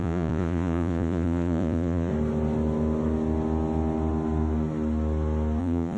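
The PBY-5A Canso's twin Pratt & Whitney R-1830 Twin Wasp radial engines running, heard from inside the cabin: a loud, steady drone with a slow throbbing pulse in the low end.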